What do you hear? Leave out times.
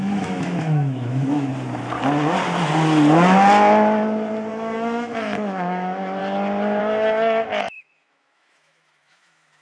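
Rally car engines at full throttle, the revs climbing and dropping with each gear change and lift. First one car approaches from a distance.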